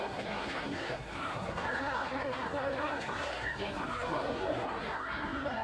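A packed crowd of fans chattering and calling out over one another, many voices at once.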